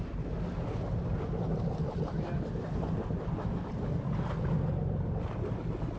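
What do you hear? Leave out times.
Steady wind buffeting the camera microphone on a boat at sea, a continuous low rumble with the wash of water beneath it.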